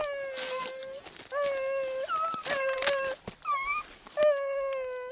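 Rabbit-hunting hound baying: about five drawn-out, level howls of up to a second each, then a short yelp near the end. Dry brush snaps and crackles between the calls.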